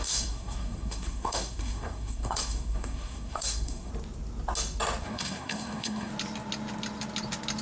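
Floor jack being worked by its long handle: sharp metallic clicks and knocks about once a second. About five seconds in, quicker, lighter clicks take over with a faint steady hum under them.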